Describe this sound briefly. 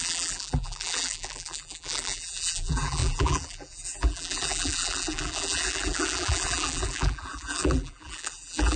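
Plastic shrink-wrap being torn off the iPad Pro box and crumpled in the hands, a dense crinkling and tearing.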